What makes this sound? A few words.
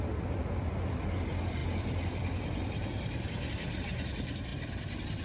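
diesel locomotive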